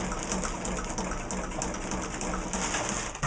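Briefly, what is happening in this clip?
Sewing machine stitching a long seam through layers of kite fabric: steady motor hum under fast, even needle clatter.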